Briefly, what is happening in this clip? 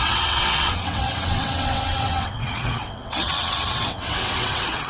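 Huina 1580 RC excavator's small electric motors and gearboxes whirring in stop-start runs as the boom, arm and metal bucket move, with gravel scraping and rattling as the bucket digs.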